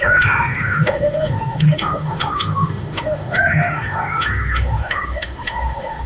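Irregular wet clicks and smacks, a few each second, as two baby macaques suck milk from plastic bottles. Twice a short, faint high chirping call sounds under the clicks.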